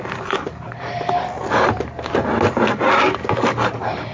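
A mixing tool stirring sticky slime in a plastic bowl: irregular scraping and rubbing, with a few sharp clicks of the tool knocking against the bowl.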